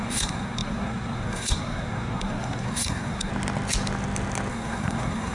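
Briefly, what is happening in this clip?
Sharp, single clicks over a steady low hum.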